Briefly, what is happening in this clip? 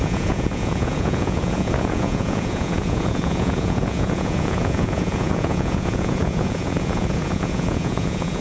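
Quadcopter camera drone's motors and propellers humming steadily, with a constant whine and a rush of air noise.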